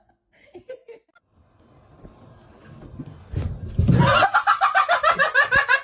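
A person laughing hard in a rapid run of high pulses for the last few seconds, after a dull thump; before it a faint steady hiss builds up.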